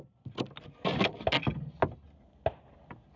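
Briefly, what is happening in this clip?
Handling noise from a phone being moved about with its lens covered.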